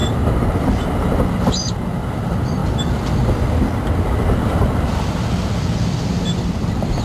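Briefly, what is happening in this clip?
NJ Transit multilevel double-deck passenger coaches rolling past, a steady rumble of wheels on rail with scattered clicks.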